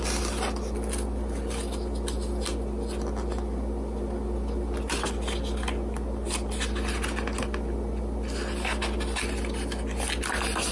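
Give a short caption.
Pages of a hardcover picture book being handled and turned: a few soft paper rustles and taps.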